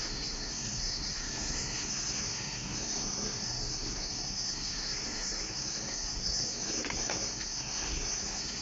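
A steady, high-pitched chorus of crickets and other night insects. A few faint sharp clicks come about seven seconds in.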